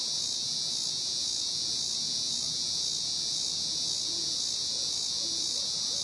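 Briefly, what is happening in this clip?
Chorus of summer insects: a loud, steady, high-pitched buzz with a fast even pulse.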